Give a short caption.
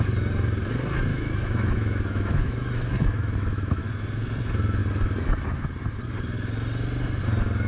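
A Suzuki KingQuad ATV's single-cylinder engine running along at trail speed, the throttle rising and easing a little. Small knocks and rattles come from the machine bouncing over the dirt track.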